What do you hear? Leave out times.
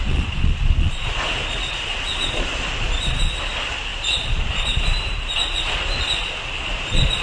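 Wind buffeting the microphone in uneven gusts, under a steady high-pitched squeal with short squeaks recurring over it.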